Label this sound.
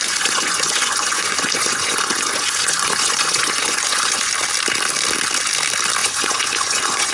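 water stream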